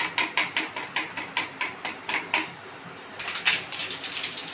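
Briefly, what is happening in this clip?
Small plastic sachets crinkling and crackling as they are handled and torn open.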